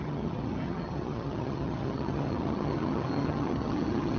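Taiwan High Speed Rail 700T train running alongside the platform as it pulls into the station: a steady, loud rumble of wheels and running gear, with a faint thin high squeal over it from about a second in.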